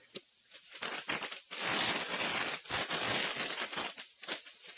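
Foil trading-card pack wrapper crinkling and tearing as it is pulled open by hand. The sound is faint and comes in short, uneven stretches of crackle for about three seconds.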